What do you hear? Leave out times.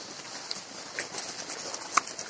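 Knife blade scraping the scales off a small whole fish, heard as irregular short scratchy clicks and scrapes.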